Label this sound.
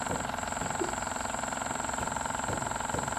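vehicle engine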